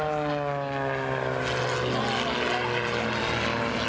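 CAP 232 aerobatic plane's Lycoming six-cylinder engine and propeller droning overhead. The note slides down in pitch over the first couple of seconds, then holds lower and steadier.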